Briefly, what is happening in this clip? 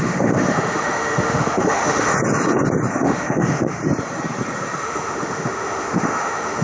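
High Speed Train (InterCity 125) power car's diesel engine working steadily as the train pulls out of the station.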